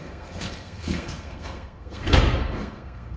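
Scattered knocks and handling noises, with one loud thump about two seconds in that rings briefly in a large hard-floored room.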